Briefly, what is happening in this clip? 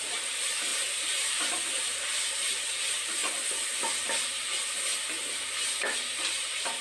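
Sliced onions and ginger-garlic paste sizzling in hot oil in an aluminium pressure cooker, stirred with a wooden spatula that scrapes and knocks against the pot now and then.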